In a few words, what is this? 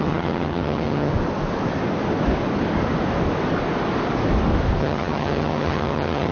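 river rapids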